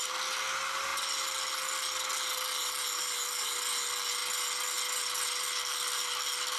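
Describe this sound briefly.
Electric angle grinder running steadily, grinding steel with a continuous high whine over a hiss.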